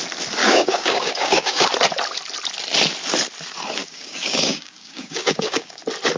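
Shovel blade scraping and chopping into wet, muddy soil at a spring seep, in an irregular run of strokes that thin out in the second half.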